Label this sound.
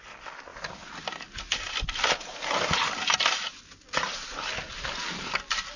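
shovel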